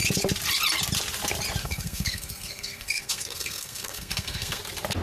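Footsteps and handling noise from a handheld camera carried up a stairwell and through a door: an irregular run of knocks, scuffs and rustles, loudest about the first second.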